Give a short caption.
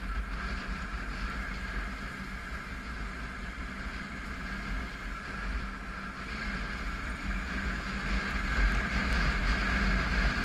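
Triumph Tiger 955i's three-cylinder engine running steadily on the move, under heavy wind rumble on the microphone.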